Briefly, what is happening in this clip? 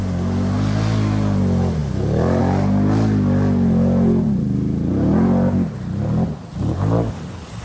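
Can-Am Outlander XMR ATV's V-twin engine revving hard in repeated rises and falls as it churns through deep mud and water, with water and mud splashing.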